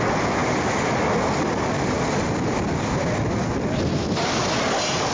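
Hurricane-force wind from the storm's inner core blowing hard in a loud, steady rush, buffeting the microphone.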